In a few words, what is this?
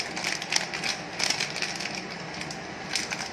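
candy wrapper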